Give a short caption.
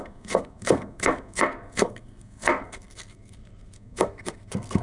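Chef's knife chopping onions on a cutting board.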